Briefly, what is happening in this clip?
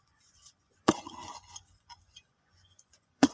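Mattock chopping into dry, hard-packed soil.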